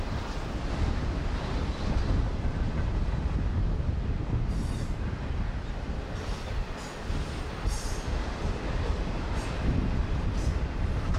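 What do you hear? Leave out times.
Freight train cars rolling past, steel wheels clicking over rail joints, with a steady rumble and scattered brief sharp clicks and squeals.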